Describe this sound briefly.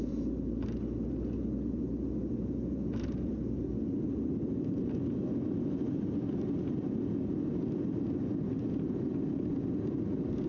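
Cabin noise inside a Sukhoi Superjet 100 taxiing at low thrust: its SaM146 turbofans and the airframe make a steady rumble, heard from a window seat beside the wing.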